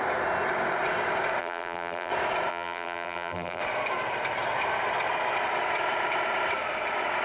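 Tamiya 1/14 RC tractor truck driving on asphalt, its electric motor and gearbox giving a steady, gear-like whir.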